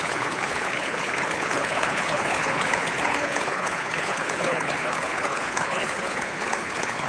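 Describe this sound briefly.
Audience applause.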